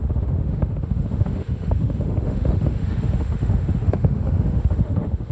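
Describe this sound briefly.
Wind buffeting a phone microphone held out of the window of a moving Mitsubishi L200 pickup, over the rumble of the truck on the move, with frequent sharp clicks and knocks.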